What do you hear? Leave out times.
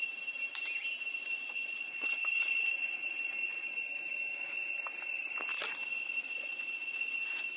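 Steady high-pitched insect drone, with a few brief clicks or rustles.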